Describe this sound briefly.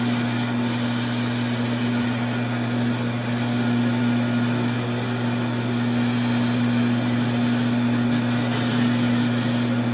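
Taig CNC mill running steadily as its 1/8-inch bit engraves a block of polystyrene foam: an even motor hum with a hiss of the cut over it.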